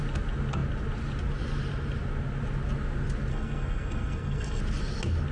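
Two sharp clicks, about half a second in and near the end, as a remote control's circuit board is handled and pressed into its plastic case, over a steady low hum.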